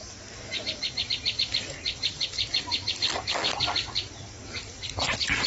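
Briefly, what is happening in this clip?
Red-whiskered bulbuls at a trap cage.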